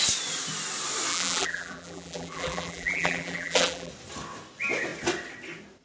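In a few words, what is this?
balloon pump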